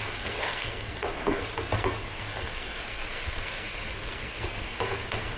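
Shredded kale and onions sizzling in a wok on high heat while a wooden spatula stirs them, with a scatter of short clicks and scrapes of the spatula against the pan.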